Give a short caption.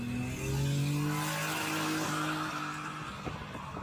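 A car's engine revs up hard as it does a burnout, its tyres spinning and squealing. It ends in a run of rattling knocks.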